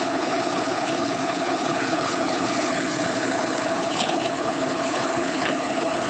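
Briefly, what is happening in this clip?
A steady mechanical drone.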